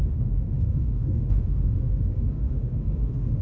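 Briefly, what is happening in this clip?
Car driving, heard from inside the cabin: a steady low rumble of engine and road noise.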